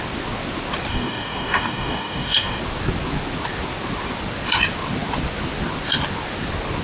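Computer keyboard keystrokes: single short clicks a second or more apart over near silence, as letters are typed one per cell with the Tab key pressed between them.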